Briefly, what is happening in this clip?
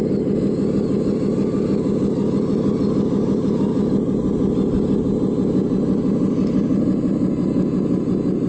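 Engine sound of a radio-controlled model Scania dump truck driving slowly under load: a steady, rapid, even chugging.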